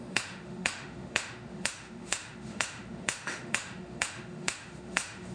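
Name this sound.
hammer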